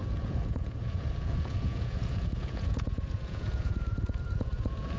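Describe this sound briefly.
Wind buffeting the microphone of a Zero FX electric motorcycle on a gravel track, heard as a heavy low rumble. Over it, the electric drive gives a thin whine that drifts up and down in pitch with speed.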